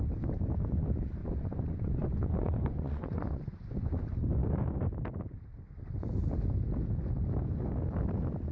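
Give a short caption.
Strong gale-force wind buffeting the microphone.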